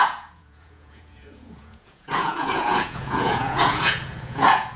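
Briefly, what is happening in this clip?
Two small dogs play-fighting.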